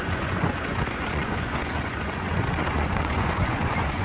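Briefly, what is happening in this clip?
Steady rushing road noise of a vehicle driving over a wet, snowy road at night, with tyre and wind noise and a low uneven rumble throughout.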